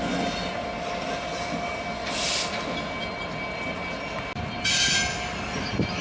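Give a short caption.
Class 66 diesel locomotive moving slowly through the yard, its two-stroke V12 engine running steadily.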